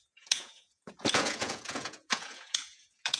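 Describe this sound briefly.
Shovels and hoes scraping through gravel, with stones clattering into steel wheelbarrows in irregular bursts and occasional sharp clinks of rock on metal.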